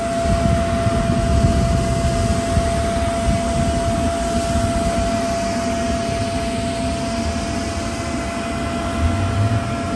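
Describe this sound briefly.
Electric inflatable blower running steadily as it fills a bounce house: a constant motor whine over a low rush of air.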